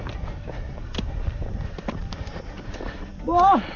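Irregular footsteps and trekking-pole taps on a dry dirt trail, then a short voiced exclamation, 'Oh', near the end.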